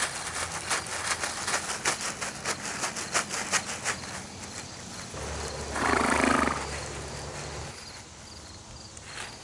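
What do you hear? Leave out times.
Plastic bag crinkling in quick crackles as it shifts on the horse.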